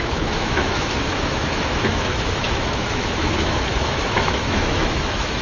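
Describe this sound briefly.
Steady rain falling, with scattered sharper drip sounds.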